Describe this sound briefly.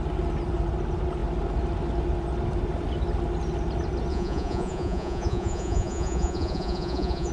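Boat engine running steadily, heard from aboard as a constant low drone with a steady hum, never rising or falling.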